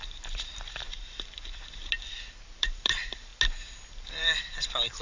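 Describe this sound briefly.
Asphalt roof shingles being handled and worked by hand.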